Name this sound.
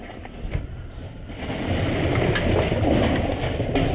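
plastic bags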